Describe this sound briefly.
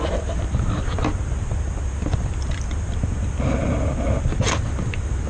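Pen scratching along a ruler on paper as lines are drawn.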